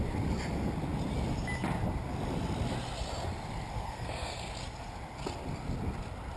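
Wind rumbling on the microphone, with a sharp click about one and a half seconds in and a smaller one later.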